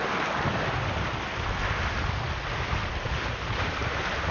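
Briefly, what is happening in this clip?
Sea water splashing and churning as a horse wades through shallow surf, with a steady low rumble of wind on the microphone.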